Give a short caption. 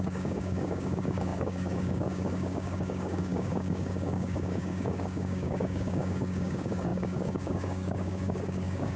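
An open fibreglass boat's motor running at a constant speed, a steady low drone, with water rushing along the hull and wind on the microphone.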